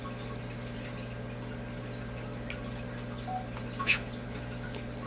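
Paper slips being handled and scrunched: a few brief, soft crackles, the loudest about four seconds in, over a steady low hum.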